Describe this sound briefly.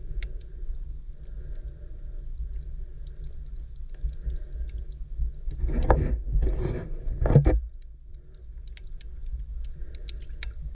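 Sea water moving around the camera.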